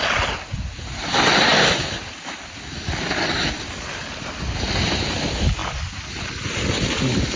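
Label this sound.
skis on snow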